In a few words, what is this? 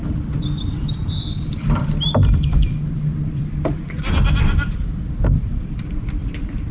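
goat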